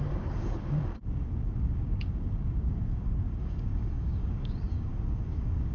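Wind buffeting the microphone outdoors: a steady, loud low rumble, with a brief drop about a second in.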